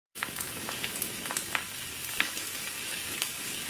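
A steak sizzling on a hot grill: a steady hiss with scattered sharp pops and crackles, starting abruptly just after the opening silence.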